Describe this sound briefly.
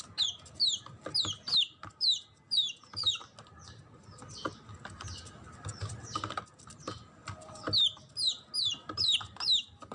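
Red junglefowl chick giving loud distress peeps.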